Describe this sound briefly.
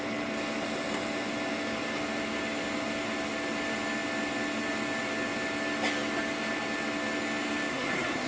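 Cabin noise of a Boeing 737-800 in its climb after takeoff: the steady rush of its CFM56-7B turbofan engines.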